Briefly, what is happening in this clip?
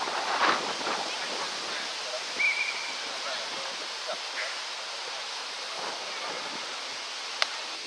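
Distant shouts and calls of players across an outdoor football pitch over a steady hiss of wind and open-air background.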